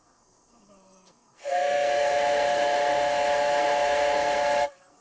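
Steam whistle of a live-steam miniature C58 locomotive: one loud, steady blast about three seconds long that starts and stops abruptly, about one and a half seconds in.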